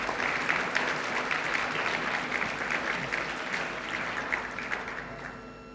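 An audience applauding in a large hall. The clapping fades out about five seconds in.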